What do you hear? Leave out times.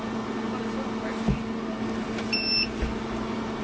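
Renogy inverter charger's control-panel buttons beeping as they are pressed.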